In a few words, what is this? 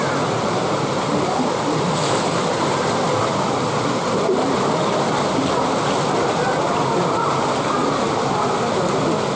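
polar bear splash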